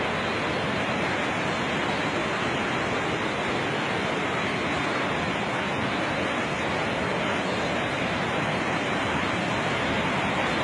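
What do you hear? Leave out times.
Fast-flowing floodwater rushing past in a loud, steady rush of noise that does not let up.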